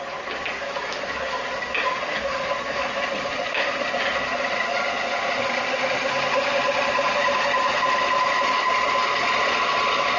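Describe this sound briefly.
Electric motor spinning a large Benham disc: a steady mechanical whir that grows louder as the speed is turned up.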